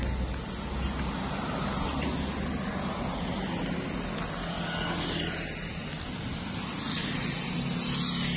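Road traffic passing close by: a car goes by, then a motorcycle engine comes in about halfway through and grows louder as the bike approaches and passes near the end.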